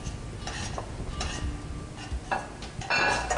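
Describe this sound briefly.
Metal tongs clinking and scraping against a stainless steel sauté pan as pasta is tossed in sauce.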